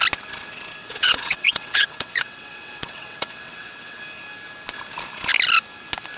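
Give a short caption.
Pen of an HP 7035B X-Y recorder scratching and squeaking across the paper as the servo-driven carriage moves it, with scattered sharp clicks.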